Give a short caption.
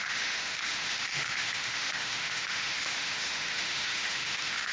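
Steady rain falling on a wet paved street, a constant hiss full of fine drop patter.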